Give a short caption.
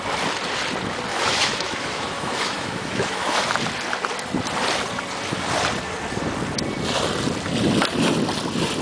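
Wind buffeting the microphone in uneven gusts over the wash of water along the hull of a Farr 6000 trailer yacht sailing under spinnaker.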